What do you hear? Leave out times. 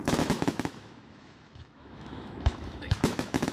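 Aerial firework shells bursting, each burst a quick cluster of bangs and crackles.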